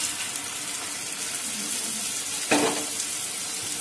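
Hot water poured into a kadai of frying spiced potatoes, the oil hissing and sizzling, then a spatula stirring the potatoes in the pan. A single sharp knock about two and a half seconds in.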